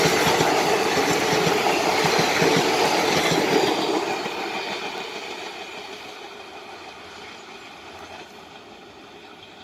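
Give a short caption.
An Indian Railways WDM-3D ALCO diesel locomotive and its express coaches pass at speed.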